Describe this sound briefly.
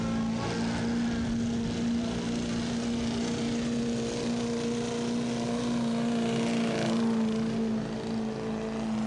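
Diesel pickup truck engine held at high revs under heavy load while dragging a truck-pulling sled.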